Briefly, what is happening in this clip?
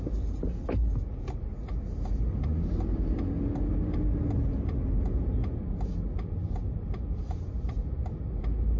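Low rumble of engine and road noise heard from inside a car in slow city traffic.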